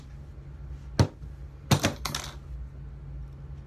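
Sharp metallic clicks and clinks of a just-opened brass Brinks padlock and its steel pick and tension tool being handled: one click about a second in, then a quick cluster around two seconds, over a steady low hum.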